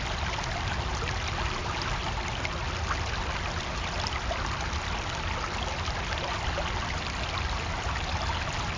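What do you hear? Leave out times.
Shallow brook running over a bed of rounded pebbles close to the microphone: a steady babble of rippling, trickling water with fine little splashes throughout.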